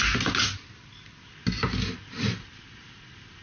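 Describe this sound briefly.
A hand-held abrasive pad rubbed quickly back and forth over the cut edges of a PVC pipe, smoothing them after sawing.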